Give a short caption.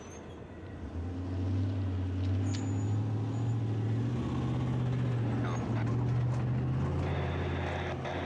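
Double-stack freight train rolling away into the distance, with wheel and car noise fading.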